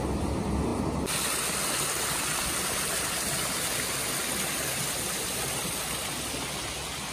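A low rumble, then, about half a second in, the steady rush of river water spilling over rocks into a pool, a continuous even hiss.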